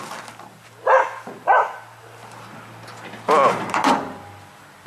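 A dog barking, with short single barks about a second and a half and one and a half seconds in. A louder, harsher burst of sound follows about three and a half seconds in, and a quick run of short sounds starts near the end.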